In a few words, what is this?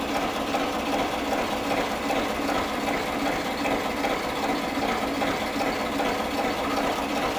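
diesel locomotive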